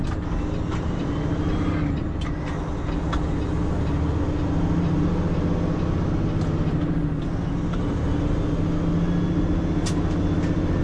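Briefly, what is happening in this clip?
Tanker semi-truck's diesel engine running while driving, heard inside the cab, hauling a full tank of about 50,000 pounds of liquid. The engine note shifts a few times, and there are scattered light clicks and rattles.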